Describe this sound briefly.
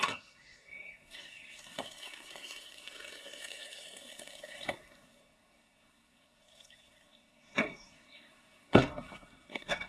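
Glass jars knocking and clinking as they are handled and set down.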